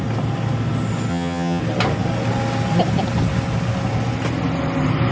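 Diesel engine of a Hitachi Zaxis 210F amphibious excavator running steadily while the boom works the bucket, with one sharp knock about one and a half seconds in.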